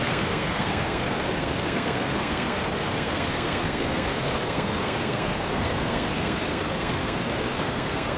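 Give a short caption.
Jet dragsters' turbine engines running on the starting line: a steady, loud rushing noise with a thin, high whine above it.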